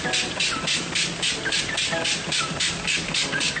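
NYX matte finishing setting spray misted from its pump bottle onto the face: about fourteen short, even hisses in a quick steady rhythm, roughly three to four a second.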